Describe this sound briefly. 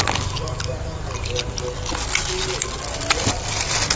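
Thin plastic food bag crinkling in faint, irregular crackles as hands work food out of it.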